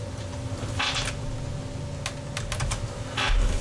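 A few irregular keystrokes on a computer keyboard as a search is typed, with a soft low bump near the end.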